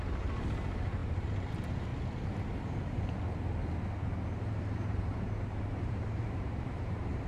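Motorcycle riding at a steady pace: a steady low engine hum under even wind and road noise.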